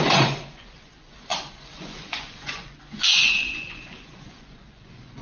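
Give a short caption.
Clicks, knocks and rustling from cables and connectors being handled and plugged into the back of a desktop computer tower.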